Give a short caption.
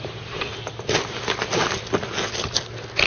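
Clothing rustling and handling knocks close to the microphone as someone moves about and settles back into a seat.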